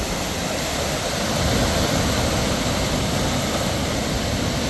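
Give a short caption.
Ocean surf breaking and washing up a sandy beach, a steady rushing with wind rumbling on the microphone.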